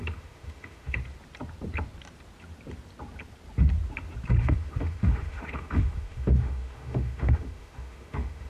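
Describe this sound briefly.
Small waves slapping against a kayak's hull: irregular low thumps and splashes.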